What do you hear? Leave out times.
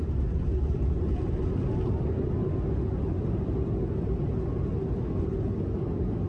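Steady low rumble inside the passenger cabin of a Boeing 737 MAX 9 taxiing after landing, its CFM LEAP-1B engines running at taxi power.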